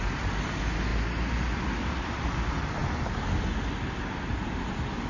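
Steady city traffic noise: an unbroken hum of road vehicles with a heavy low rumble.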